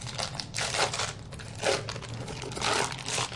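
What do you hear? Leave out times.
Foil wrapper of a block of cream cheese crinkling as it is peeled open by hand, in irregular bursts.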